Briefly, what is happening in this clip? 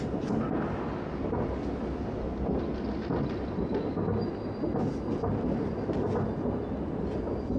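Fireworks salute shells from salute launcher vehicles bursting in quick, irregular booms that roll like thunder.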